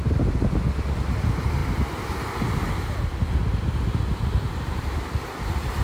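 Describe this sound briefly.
Wind buffeting a phone microphone over small waves breaking and washing up on a sandy shore.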